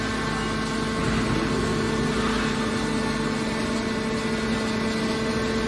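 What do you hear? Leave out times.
Hydraulic scrap metal baler's power unit (electric motor and hydraulic pump) running with a steady hum.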